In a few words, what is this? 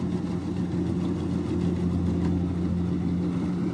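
combine harvester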